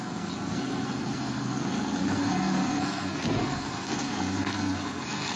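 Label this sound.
motor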